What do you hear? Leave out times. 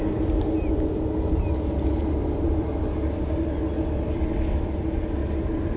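Steady low mechanical rumble with a held drone, the kind of sound a distant engine or traffic makes, unchanging throughout.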